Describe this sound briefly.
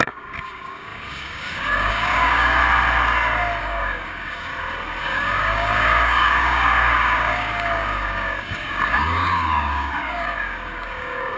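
Electric motor and propeller of a Multiplex FunCub RC plane heard from a camera on board, a whine that swings up and down in pitch several times, over a low rumble of wind on the microphone.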